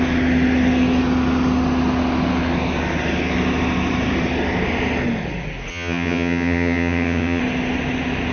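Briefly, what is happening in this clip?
JCB JS 215 tracked excavator's diesel engine running steadily, a constant drone with a low hum beneath it.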